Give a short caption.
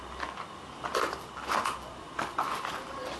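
Revolver handled against a leather belt holster and clothing: soft rustles and small clicks.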